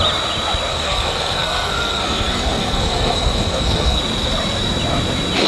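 Open-air background with a thin steady high whine and a few faint chirps, then a short, loud burst of hiss about five seconds in.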